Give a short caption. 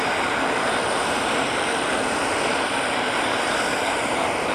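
Aircraft turbine noise: a steady loud rush with a thin high whine.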